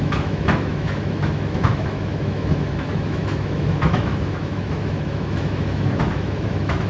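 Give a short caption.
Indesit IDC8T3 condenser tumble dryer running: a steady low motor and fan hum as the drum turns. Irregular light clicks and knocks come from the load tumbling in the drum.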